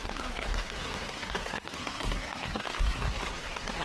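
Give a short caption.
Steady rain falling through leafless woods, many small drops ticking on branches and dead leaves, with occasional low rumbles underneath.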